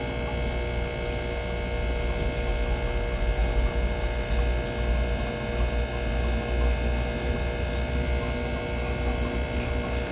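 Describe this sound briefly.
Steady electrical hum with a low rumble under it, and a few faint short sounds now and then.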